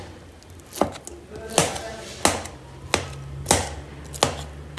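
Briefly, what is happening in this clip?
A metal spoon chopping steamed tender jackfruit in a steel plate.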